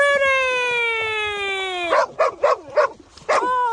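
A dog howling: one long held note that sags slowly in pitch and breaks off about two seconds in, then a few short yips and a second, brief howl near the end.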